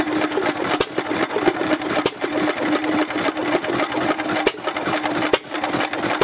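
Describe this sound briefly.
Empire hit-and-miss engine running fast, at about 400 RPM, well above the slow speed it is built for. A quick, even run of firing strokes and clatter.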